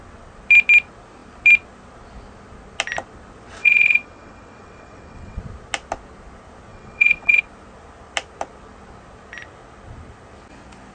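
Spektrum 10-channel DSMX radio-control transmitter beeping as its menu is scrolled and selected. Short high beeps come singly and in quick pairs, one is held a little longer, and soft clicks fall between them.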